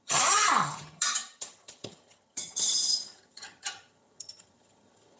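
Air impact wrench on an air line running in two short bursts, the first rising then falling in pitch, to back out the steering knuckle's cross bolt, with metallic clinks of the bolt and tool between and after.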